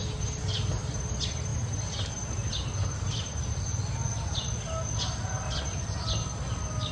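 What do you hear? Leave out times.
Insects calling steadily.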